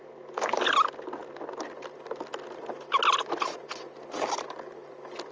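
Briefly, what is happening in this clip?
Plastic dashboard trim creaking and crackling as it is pried and pulled against its retaining clips by hand, in several short creaks.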